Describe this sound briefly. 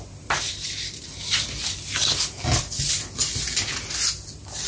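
Sheets of paper being handled: irregular rustling and swishing as pages are shuffled, lifted and laid down.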